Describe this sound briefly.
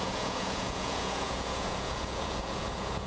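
Volvo FMX 460 truck's 13-litre inline-six diesel running loud through a broken, straight-through exhaust pipe while the truck drives. Its pitch steps up and down several times.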